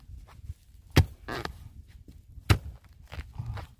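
A digging spade strikes dry, hard ground twice, about a second and a half apart, with fainter scraping of soil in between, as earth is dug away from around a young wild bamboo shoot.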